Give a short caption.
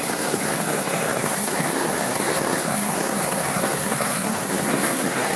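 Steady rush of a flooded stream's fast brown water, mixed with rain falling on an umbrella overhead.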